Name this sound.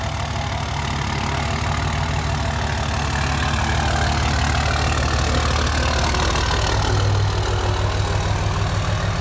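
diesel engine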